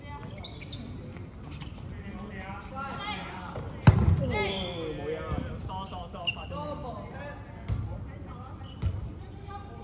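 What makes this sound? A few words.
dodgeball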